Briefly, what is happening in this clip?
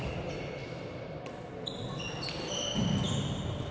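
Badminton rally in a large echoing hall: rackets striking the shuttlecock in sharp cracks, court shoes squeaking on the wooden floor, and footfalls thudding, with faint voices from around the hall.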